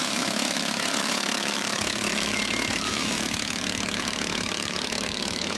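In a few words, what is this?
race car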